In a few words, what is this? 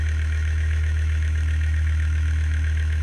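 diesel engine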